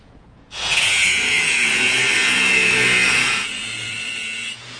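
Angle grinder with a cutting disc biting into steel, starting about half a second in and running loud and steady for nearly three seconds, then easing to a lower level, likely trimming over-long wheel studs on a hub. A single sharp click comes just before the grinder starts.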